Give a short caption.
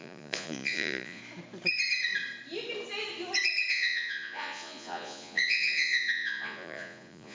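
Bald eagle calling: high-pitched whistled chirps in repeated runs that fall slightly in pitch, over people talking.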